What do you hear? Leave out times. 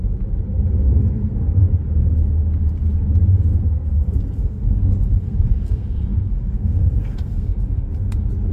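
Low, steady rumble of a car's engine and tyres on a wet road, heard from inside the moving car.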